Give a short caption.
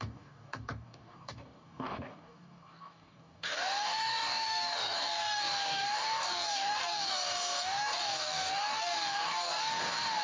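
A few sharp knocks.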